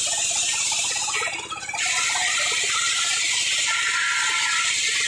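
Belt-driven circular saw blade ripping a plank of terap wood lengthwise: a loud, high-pitched cutting noise that eases for a moment about one and a half seconds in, then carries on. The saw's drive keeps up a steady low hum underneath.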